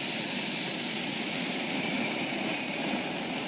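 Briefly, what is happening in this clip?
Sabreliner business jet taking off.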